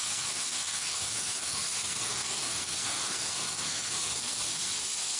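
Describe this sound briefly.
Plasma cutting torch on a CNC gantry machine with a 200 A plasma source, cutting steel flat bar: a loud, steady hiss.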